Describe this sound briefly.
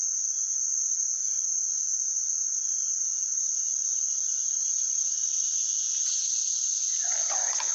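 Chorus of insects in a summer forest: one steady, high-pitched drone that doesn't let up, with a few faint clicks and rustles around it.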